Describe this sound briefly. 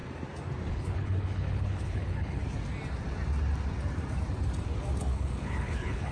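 Steady low rumble of vehicle engines and street traffic, with indistinct voices in the background.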